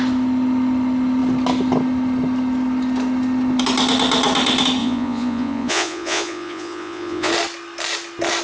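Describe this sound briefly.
MIG welder tack-welding steel brackets onto an ATV's front rack.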